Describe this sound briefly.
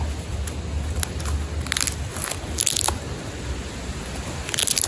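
Striped skunk chewing peanuts.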